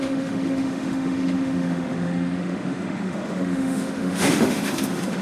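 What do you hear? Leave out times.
Large Caterpillar hydraulic excavator's diesel engine running with a steady hum.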